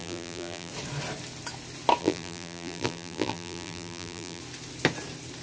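Cauliflower, green beans, potatoes and carrots sizzling in butter in a nonstick frying pan, with a wooden spatula stirring them. About five sharp knocks of the spatula against the pan come in the middle.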